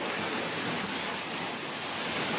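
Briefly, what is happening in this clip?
Large hailstones falling heavily, a dense, continuous clatter of stones striking hard surfaces.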